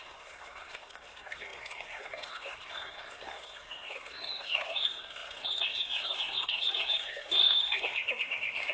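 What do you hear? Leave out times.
Small songbird singing loud, rapid trills and fast runs of repeated notes, with softer twittering between phrases.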